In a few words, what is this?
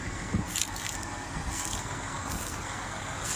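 tractor engine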